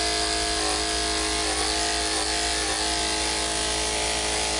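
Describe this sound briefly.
Electric dog grooming clippers fitted with a #5 blade, running with a steady hum while clipping a Shih Tzu's coat.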